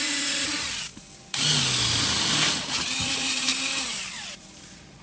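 Cordless drill drilling a hole through a car body panel. It runs for about a second, stops briefly, then runs again for about three seconds before stopping.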